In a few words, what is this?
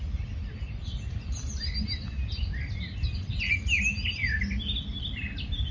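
songbird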